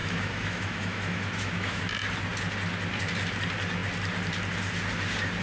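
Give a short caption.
Steady hum of an electric fan, with soft wet clicks and squelches from fingers mixing kadi and rice on a paper plate, and chewing.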